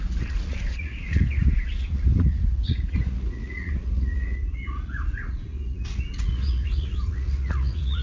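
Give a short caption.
Several birds chirping and calling, with short rising and falling notes throughout, over a steady low rumble.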